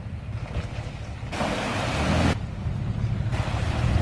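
Pickup trucks, a Toyota Tacoma and a Ford F-150, driving through a muddy water crossing: a low engine rumble with the tyres splashing through the water, loudest about one and a half seconds in and again near the end.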